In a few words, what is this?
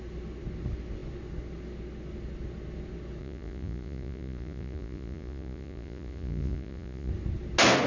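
rifle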